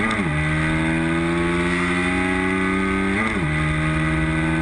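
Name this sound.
motorcycle engine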